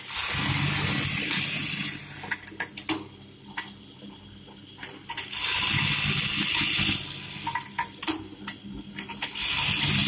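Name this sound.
sewing machine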